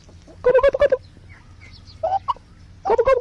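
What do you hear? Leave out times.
White domestic turkey gobbling in three short, rapidly warbling bursts.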